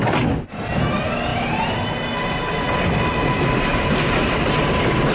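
R142 subway train pulling away: a brief thump near the start, then the traction motors whine upward in pitch for about two seconds and settle into a steady tone over the rumble and clatter of wheels on track.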